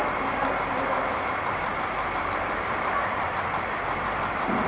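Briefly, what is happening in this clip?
Heavy police trucks' engines running in a street, a steady dense rumble and hum, with voices murmuring in the background.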